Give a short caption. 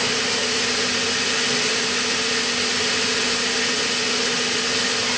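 Rambo 5V CNC vertical milling machine running: a steady mechanical hum with a constant tone and a high hiss.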